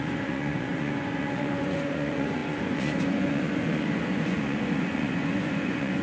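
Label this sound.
machine hum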